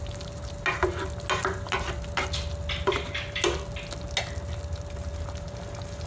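A pan of chicken afritada simmering in tomato sauce, nearly cooked, with scattered sharp pops and clicks in the first half that then settle. A steady low hum with a faint whine runs underneath.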